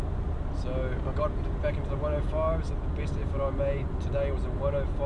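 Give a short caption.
A man talking over the steady low drone of a car cabin at road speed, the engine and tyre noise of the car being driven.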